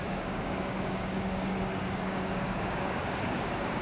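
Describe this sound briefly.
Steady rumble and hum of electric trains at a railway station.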